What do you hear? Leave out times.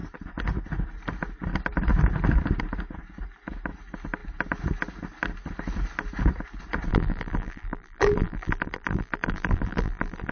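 Mountain bike rattling and clattering over a rough dirt trail: irregular knocks and clanks from the frame and chain over bumps, with rumbling tyre and ride noise that swells and fades.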